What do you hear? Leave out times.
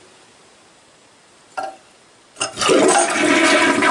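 A toilet flushed with its tank lid off.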